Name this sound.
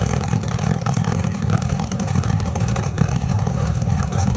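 truck engine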